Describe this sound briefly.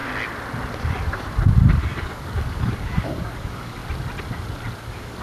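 A flock of mallards giving scattered chuckling quacks.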